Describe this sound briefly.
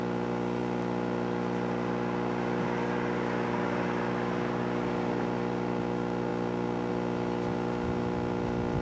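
A steady hum of several held tones.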